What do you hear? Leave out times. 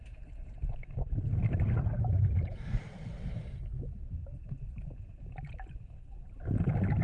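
A scuba diver breathing through a regulator underwater.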